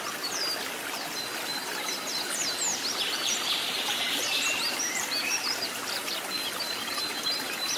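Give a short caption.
White-eyes (pleci) singing fast.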